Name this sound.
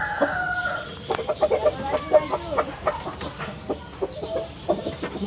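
rooster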